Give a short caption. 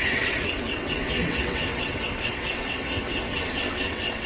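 Night insects, crickets, chirping in a fast, even pulse, with a low steady hum underneath.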